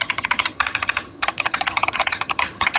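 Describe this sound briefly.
Typing on a compact mechanical keyboard with Akko Jelly Pink linear switches, PBT ASA-profile keycaps and foam dampening between the PCB and plate: quick runs of keystrokes broken by short pauses, with no stabilizer rattle.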